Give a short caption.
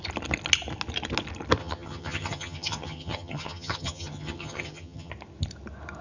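Close-miked chewing of raw baby squid sashimi: a dense run of small irregular mouth clicks.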